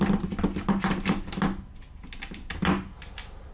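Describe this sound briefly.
Small screwdriver taking out the screws that hold the main circuit board of an opened SIYI FT24 radio transmitter: scattered small clicks and handling scrapes of the tool, screws and plastic case.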